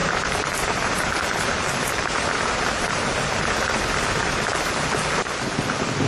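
Heavy rain falling steadily, a dense hiss with many small drop ticks.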